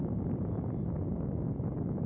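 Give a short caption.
Steady rushing of a car's air conditioning blowing inside the cabin, with the air buffeting the phone's microphone.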